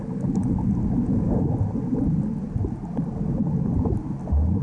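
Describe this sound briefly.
Muffled underwater rumble and sloshing of water moving around a submerged GoPro HERO5's built-in microphone while snorkeling, swelling and easing irregularly, with a few faint ticks.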